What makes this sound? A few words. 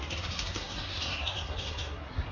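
birds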